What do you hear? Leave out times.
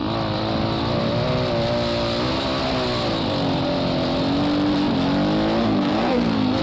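Air-cooled single-cylinder engine of a trail motorcycle, heard close up and loud. It is revved hard over and over.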